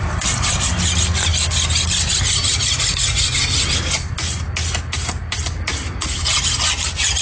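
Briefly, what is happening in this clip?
Flat metal file rasping along a machete's blade edge in repeated strokes.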